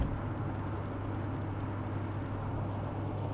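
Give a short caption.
Nissan GT-R R35 cruising on an expressway, heard from inside the cabin: a steady drone of engine and tyre-on-road noise with a constant low hum.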